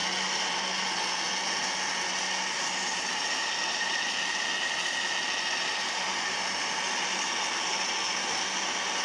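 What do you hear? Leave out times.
Electric blender motor starting up and running steadily, blending whole strawberries with water and sugar into juice.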